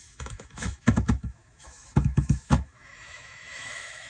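Stiff planner covers being handled on a tabletop: three quick clusters of light clicks and taps, then a soft sliding rustle near the end.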